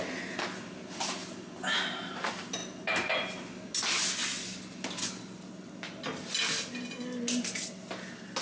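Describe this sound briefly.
Kitchen clatter: scattered light knocks and clicks of dishes and utensils being handled on the counter, over a steady low hum.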